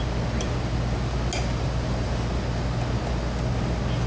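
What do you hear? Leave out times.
Light metallic clicks and taps of a VW bus carburetor's small parts and linkage being handled and fitted by hand, about ten scattered through, over a steady low hum.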